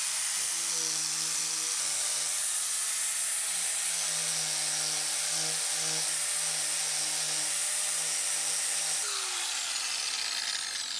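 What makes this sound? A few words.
angle grinder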